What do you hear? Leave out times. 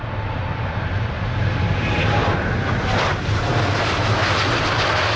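Boeing 787-10's GE GEnx turbofans at takeoff thrust as the airliner rolls, lifts off and climbs past.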